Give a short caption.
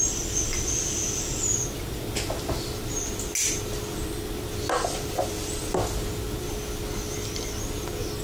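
Tobacco pipe being lit with a lighter.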